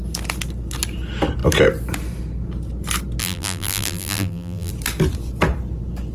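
Plastic trading-card pack wrapper crinkling in the hands and being cut open with scissors: a string of small, sharp crackles and snips.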